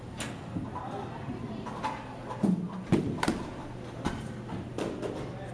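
Baseballs being hit in a batting cage: several sharp knocks, the two loudest close together about three seconds in, over a steady low hum, with faint voices between.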